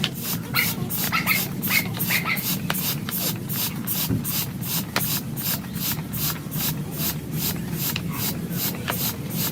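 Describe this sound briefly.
Hand floor pump inflating a pool's air ring.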